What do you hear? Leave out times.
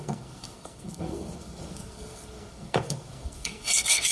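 A hand deburring scraper working over a metal part.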